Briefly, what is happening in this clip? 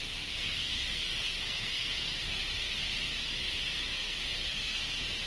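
Steady outdoor hiss with a low rumble underneath, even in level, with no distinct clicks or other separate sounds.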